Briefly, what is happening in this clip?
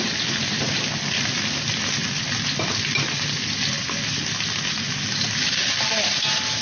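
Papaya shoots and leaves stir-frying in hot oil in a metal wok: a steady sizzle, with the metal spatula scraping and clicking against the pan now and then.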